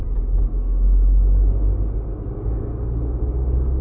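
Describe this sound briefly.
Steady low rumble of a car's engine and tyres on the road, heard from inside the cabin while driving.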